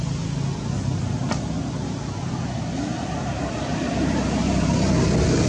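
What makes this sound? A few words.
background noise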